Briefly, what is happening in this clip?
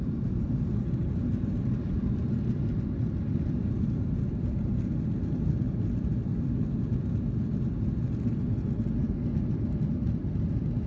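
Steady low rumble of an airliner's jet engines, heard from inside the passenger cabin.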